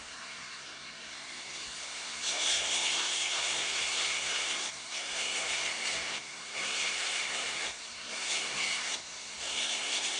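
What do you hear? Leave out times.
Angle grinder with a sanding disc grinding welded steel on a car fender, the disc rasping over the metal to rough in the shape. It lifts off the panel in several short breaks.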